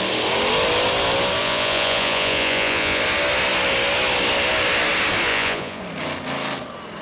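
Twin supercharged Hemi V8 engines of a modified pulling tractor at full throttle under load, the pitch climbing and wavering. About five and a half seconds in they cut off suddenly, followed by a short run of pops.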